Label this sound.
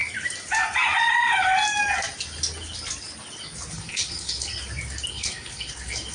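rooster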